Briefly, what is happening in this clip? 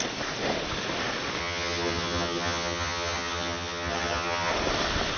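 Skis sliding over groomed snow with a steady hiss.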